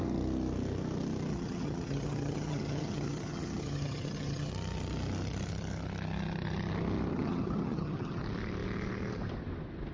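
Off-road go-kart engine running under throttle, heard from the driver's seat, its note rising and falling a little as the throttle changes.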